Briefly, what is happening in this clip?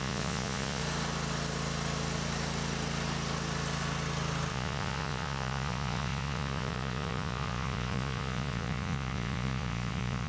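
2005 John Deere G110 lawn tractor's 25-horsepower engine running steadily while the tractor plows snow with its front blade.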